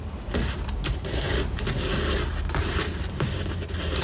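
Sheet of kami origami paper being folded by hand, rustling faintly as an edge is brought to a crease and pressed flat, with a few short crackles.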